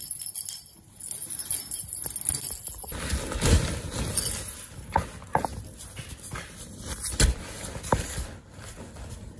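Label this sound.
cat toy bell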